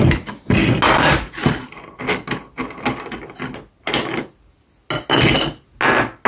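Irregular metal clinks and knocks as a pin spanner, flange nut and cutting disc are worked off an angle grinder and set down on a wooden workbench, loudest about a second in.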